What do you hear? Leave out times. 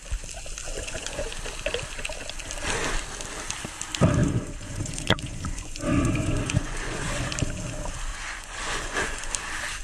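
Water noise heard underwater through a camera's waterproof housing: muffled, irregular sloshing and gurgling.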